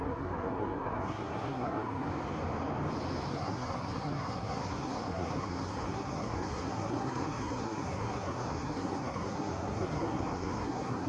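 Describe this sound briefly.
MTR M-Train electric multiple unit running at speed, heard from inside the passenger saloon: a steady rumble and rush of wheels on rail, with a faint high-pitched whine through most of it.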